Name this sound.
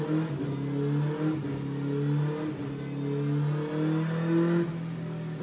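motorcycle engine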